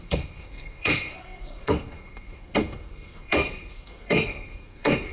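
Repeated chopping blows of a blade into tree wood: seven sharp strikes in a steady rhythm, a little under a second apart, the later ones leaving a brief ringing tone.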